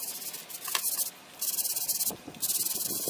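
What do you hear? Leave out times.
A scrub brush scrubbing wet cast iron bench frames with soapy water, in repeated back-and-forth strokes with short pauses between them, cleaning off dirt and rust.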